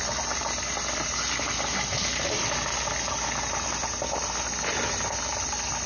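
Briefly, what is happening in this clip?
Battered chicken pieces deep-frying in hot oil, with scattered crackles.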